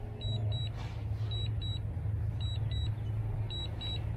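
Drone remote controller giving short double beeps about once a second, the alert it sounds while the aircraft is on return-to-home, over a steady low rumble.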